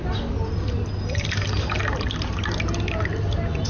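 Wet squelching and dripping of a hand squeezing grated coconut in warm water in a bowl, pressing out coconut milk. The squelching is busiest from about a second in until past the middle.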